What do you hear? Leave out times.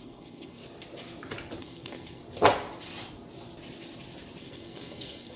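Gloved hands rubbing and patting dry seasoning into a rack of ribs on a cutting board: faint rubbing and handling noise.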